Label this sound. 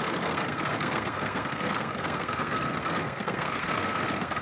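fireworks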